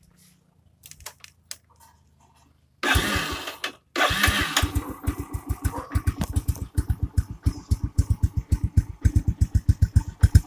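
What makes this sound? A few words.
motorcycle exhaust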